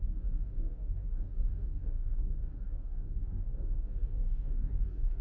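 Low, steady rumble of the ferry's engines and machinery, heard inside the ship's passenger deck.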